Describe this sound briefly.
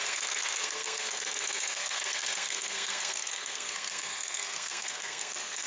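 Model train running on track: a model EH200 electric locomotive pulling a long string of Taki 1000 tank cars, with a fast, steady clatter of small wheels on the rails.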